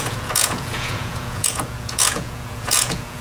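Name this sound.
ratchet wrench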